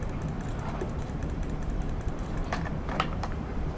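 Computer keyboard keys tapped about four times in quick succession near the end, as a new value is typed into a CAD dialog field, over a steady low background hum.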